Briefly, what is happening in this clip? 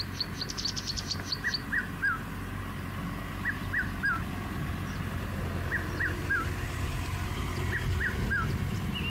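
Wild birds calling in the savanna.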